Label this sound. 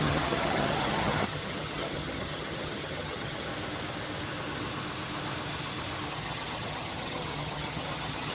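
background noise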